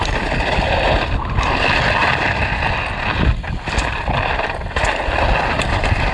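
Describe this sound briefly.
Canyon Sender downhill mountain bike riding fast down a snowy trail: steady wind rushing over the microphone mixed with tyre noise and frequent knocks and rattles from the bike. There are a few brief dips in the noise.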